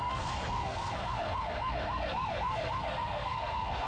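Emergency-vehicle siren on a fast yelp, its pitch going up and down about three to four times a second, over a low rumble.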